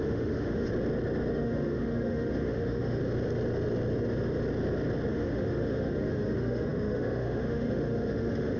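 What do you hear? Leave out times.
ATV engine running at a steady speed while riding, with no revving or pauses.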